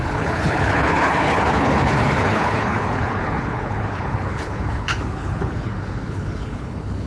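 Steady low traffic rumble, with a passing vehicle swelling up about a second in and fading away over the next couple of seconds; a light click near the middle.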